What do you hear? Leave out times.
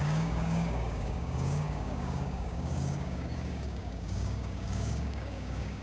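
GAZ truck engine running steadily and being revved up and down several times, as the tipper raises to dump a load of grain.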